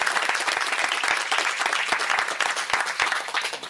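Audience applauding: many people clapping together, dense and steady, dying away near the end.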